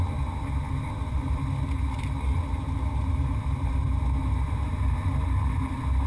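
Beechcraft King Air 100's twin turboprop engines heard from the cockpit as the plane rolls along a snow-covered gravel runway: a steady, heavy low rumble with a constant engine hum on top.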